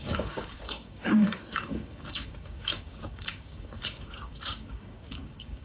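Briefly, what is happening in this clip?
A person chewing food close to the microphone: faint, irregular wet mouth clicks and smacks.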